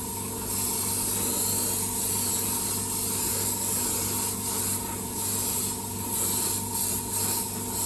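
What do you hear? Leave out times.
An airbrush hissing as it sprays paint onto a plastic model car body, in passes that swell and ease, over a steady low hum.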